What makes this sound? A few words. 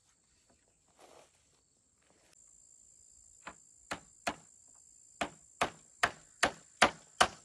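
hammering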